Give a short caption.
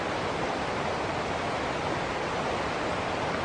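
Rocky stream rushing and splashing over small cascades, a steady, unbroken rush of water.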